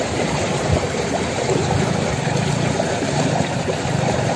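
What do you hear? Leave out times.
Steady low rushing outdoor background noise, swelling and easing slowly, with a few faint ticks.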